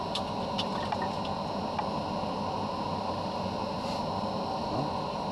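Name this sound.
background noise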